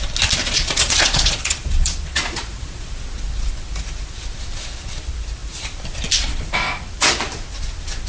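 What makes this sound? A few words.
trading cards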